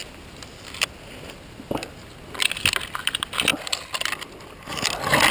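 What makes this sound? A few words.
leaf rustling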